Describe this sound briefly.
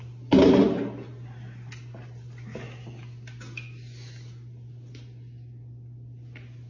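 Knocks and thuds from plastic mannequin parts and a cardboard box being handled over a steady low hum.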